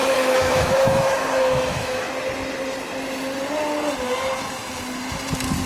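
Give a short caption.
Radio-controlled racing powerboat running flat out across the water, its motor giving a steady high tone that dips and rises slightly as it goes.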